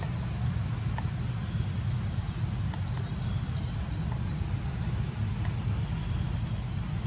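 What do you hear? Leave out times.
Steady high-pitched drone of an insect chorus, with a low steady rumble underneath and a couple of faint ticks.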